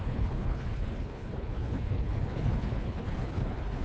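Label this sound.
wind noise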